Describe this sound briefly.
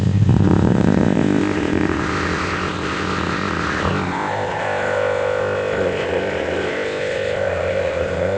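Kawasaki KLX250S single-cylinder four-stroke dual-sport bike with an FMF Q4 exhaust, working hard up a steep sand hill.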